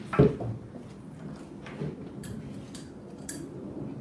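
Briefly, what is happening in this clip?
Ikebana scissors and flower stems being handled: a few light clicks and knocks.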